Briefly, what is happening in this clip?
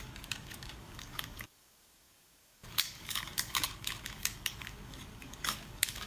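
Close-miked mukbang eating sounds: a mouth chewing and smacking on seafood, with many sharp wet clicks and crunches. The sound is broken by three brief silences.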